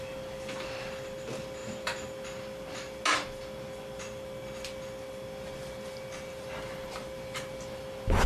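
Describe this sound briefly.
Handling noise from someone reaching over a desk near the microphone.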